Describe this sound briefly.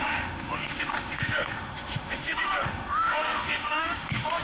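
Children's high-pitched shouts and calls across a football pitch, short cries in quick succession, with a few sharp thuds of the ball being kicked.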